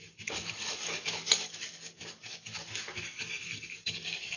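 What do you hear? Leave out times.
A brush scrubbing dust off a power-supply circuit board: an irregular scratchy rubbing with many small clicks as the bristles catch on the components.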